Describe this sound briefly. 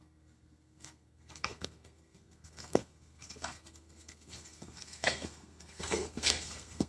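Rustling and scraping of someone moving over loose debris.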